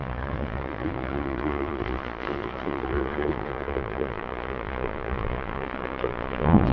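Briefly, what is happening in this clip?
Steady rain with runoff water splashing down from the roof edge.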